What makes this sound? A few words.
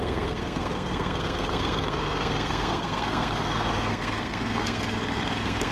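truck engine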